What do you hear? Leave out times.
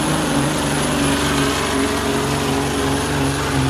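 Caterpillar diesel of a cabover Freightliner pulling semi running hard under load as it drags the pulling sled down the track.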